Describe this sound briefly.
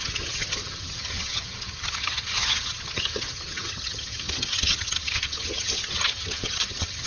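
Dry leaf litter and grass rustling and crackling under gloved hands, with many small irregular clicks, snaps and scrapes, as wild mushrooms are pulled up and their stem bases trimmed with a knife.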